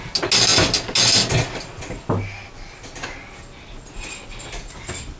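Wire dog-crate door rattling and clanking as a small child's hand shakes it. Two loud metal rattles come about half a second in, followed by a short knock and fainter clicks.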